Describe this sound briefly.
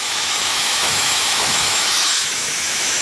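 Handheld hair dryer blowing steadily while drying hair: a rushing hiss of air with a faint high whine from its motor.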